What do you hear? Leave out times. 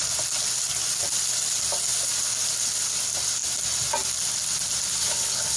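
Delicata squash slices sizzling steadily in oil in an electric skillet as they brown on the first side, with a few brief clicks.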